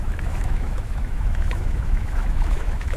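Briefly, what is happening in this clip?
Wind buffeting an action camera's microphone.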